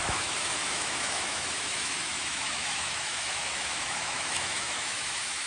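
Steady rush of mountain river water flowing, an even noise with no breaks or strokes.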